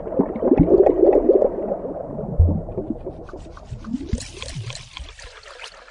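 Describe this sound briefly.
Underwater ambience: low bubbling and gurgling water, with two spells of higher fizzing bubbles.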